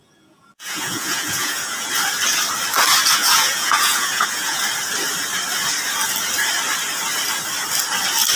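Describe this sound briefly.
Kitchen knife cutting through small mackerel tuna on a wooden cutting board.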